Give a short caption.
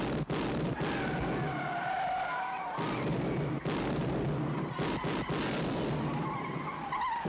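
Action-film street shootout soundtrack: repeated gunshots mixed with car engines and tyres squealing as cars skid away.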